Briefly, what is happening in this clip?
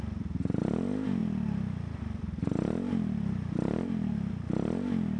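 110cc automatic scooter's single-cylinder four-stroke engine breathing through a Kenochi racing exhaust.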